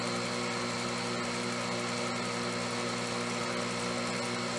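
Electric stand mixer running steadily, its beaters whipping chilled heavy cream in a glass bowl into chantilly cream.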